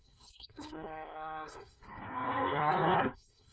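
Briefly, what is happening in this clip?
A tiger roaring: four pairs of loud, rough roars at even intervals, with birds chirping in the gaps. Late on, cows moo several times, long calls that bend in pitch.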